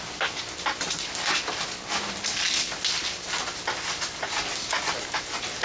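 Pencil sketching on paper: faint, irregular scratchy strokes, several a second.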